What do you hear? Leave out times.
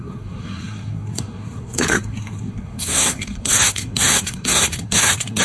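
Hand-held trigger spray bottle misting water: one squirt.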